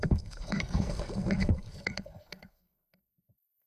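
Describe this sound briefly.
Paddling on a paddleboard: irregular knocks and water splashing, with deep wind rumble on the microphone.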